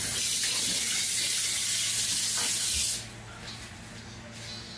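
Rushing water hiss for about three seconds, cutting off abruptly.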